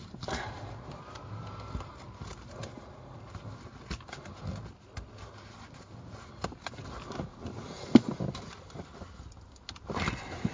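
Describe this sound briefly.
Cloth tape wrapping being peeled back from a car seat's wiring harness by gloved hands: scattered small clicks and rustles.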